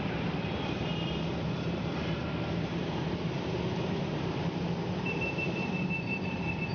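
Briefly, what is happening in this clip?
A motorcycle riding through dense traffic: a steady engine hum and road noise.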